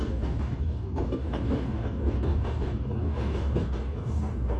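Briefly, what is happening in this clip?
Freight train rolling along, heard from the open end platform of a covered hopper car: a loud, steady rumble of steel wheels on rail, with continual sharp clatter and rattling from the car's running gear and couplings.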